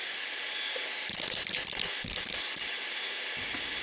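Computer keyboard typing: a quick run of separate key clicks lasting about a second and a half, starting just over a second in after near silence.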